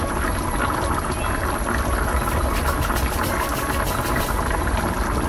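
Thick red pea soup with coconut milk bubbling steadily at the boil in a pan, with many small irregular pops.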